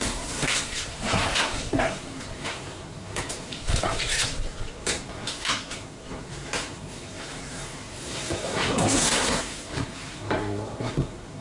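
Irregular knocks, clicks and scrapes of large cardboard packaging panels and polystyrene packing being handled, the loudest knocks about three and a half seconds in and a longer scraping rustle about eight and a half seconds in, with footsteps on a wooden floor.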